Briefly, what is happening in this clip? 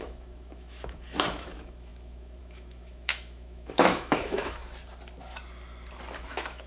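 Cardboard mailer box being opened and handled.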